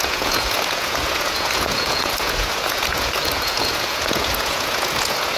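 Rain falling on forest leaves and leaf litter: a steady patter with many small individual drop ticks, and a few short high notes now and then.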